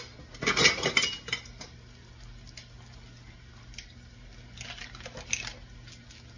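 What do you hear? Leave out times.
Kitchen clatter of seasoning containers and kitchenware being handled and set down on the countertop.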